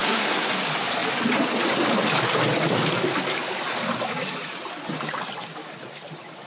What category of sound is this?
Soundscapes > Nature